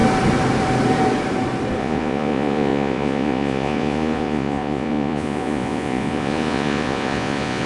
Gare d'Aix les Bains-Le Revard, Pl. de la Gare, Aix-les-Bains, France - Gare Aix-les-bains
Sur le quai de la gare d'Aix-les-bains arrivée du TER .